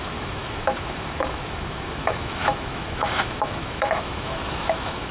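Wooden spatula knocking against a skillet while stirring shrimp: about ten light knocks, each with a short ring, at an uneven pace and bunched around the middle.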